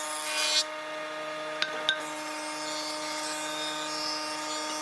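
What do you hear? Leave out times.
Woodworking planing machines, a jointer and a thickness planer, running with a steady motor hum while their cutterheads shave a wooden board pass after pass. The hum changes pitch several times.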